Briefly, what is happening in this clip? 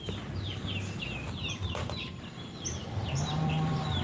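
Birds chirping rapidly and continuously, with chickens clucking now and then.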